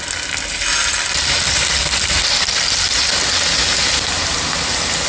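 Potato bites sizzling as they shallow-fry in hot oil in a nonstick pan, with scattered small clicks; the sizzle grows louder about a second in as more pieces go into the oil.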